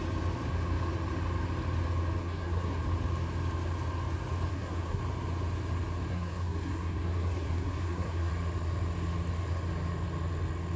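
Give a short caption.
Kubota DC-105X combine harvester's diesel engine running steadily as the machine cuts rice: an even, low drone with a mechanical whir over it.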